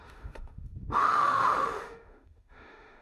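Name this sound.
breathing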